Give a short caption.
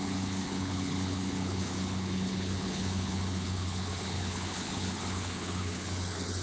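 Class 158 diesel multiple unit's underfloor diesel engines idling at a platform.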